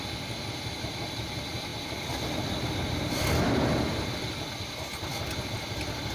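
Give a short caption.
1982 GMC's 350 small-block Chevy V8 running with its engine fan, while STP motor treatment is poured down the open carburetor.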